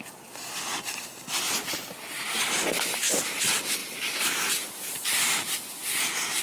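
Homemade Tom Roycroft ski shoes sliding and crunching through very wet snow, step after step, growing louder after about two seconds. A couple of sharp knocks come about three seconds in.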